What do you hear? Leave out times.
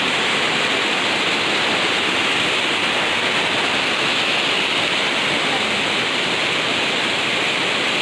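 Steady, loud rushing of a fast mountain river flowing under a footbridge.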